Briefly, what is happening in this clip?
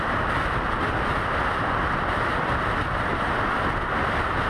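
Steady road and wind noise of a vehicle cruising at highway speed: an even, unbroken rush with a low rumble underneath and no distinct events.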